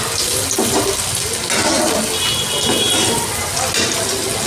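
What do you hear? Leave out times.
Moong dal fritters frying in hot oil in a metal kadai: a steady sizzle with frequent crackles and pops. Now and then a perforated steel skimmer clinks and scrapes against the pan as the fritters are moved.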